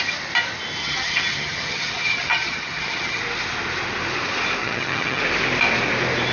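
Chowmein noodles sizzling as they are stir-fried on a large flat griddle. Metal spatulas clink and scrape against the griddle several times, the sharpest knock about two and a half seconds in.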